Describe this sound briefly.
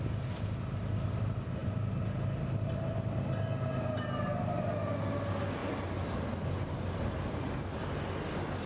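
Union Pacific diesel locomotives passing close.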